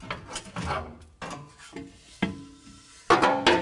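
A cut section of factory exhaust pipe being wiggled free of its hanger and dropped out from under the truck: rubbing and scraping of metal, a sharp knock about two and a half seconds in, then loud ringing metal clanks near the end.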